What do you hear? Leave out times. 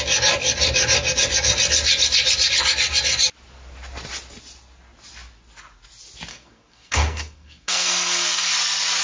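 A hand file rasps across a rusty steel cleaver blade in quick, repeated strokes, taking off the rust.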